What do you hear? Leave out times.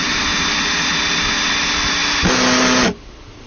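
18-volt cordless drill driving a 2.5–3 inch hole saw through a plastic barrel lid, a steady loud grinding whine of the saw cutting.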